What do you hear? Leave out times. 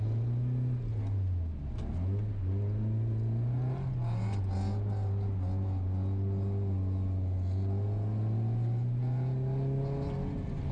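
Nissan S15 Silvia's engine heard from inside the cabin while it is driven hard, its pitch rising and falling with the throttle.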